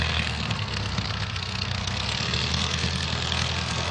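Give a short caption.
De Havilland Tiger Moth biplane's four-cylinder Gipsy Major engine and propeller running at low level.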